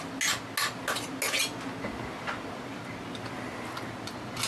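Light, sharp metal clicks of a metal ice cream scoop knocking and scraping against a stainless steel mixing bowl while scooping a thick, dough-like mix: about six quick clicks in the first second and a half, then a couple of single clicks, one near the end.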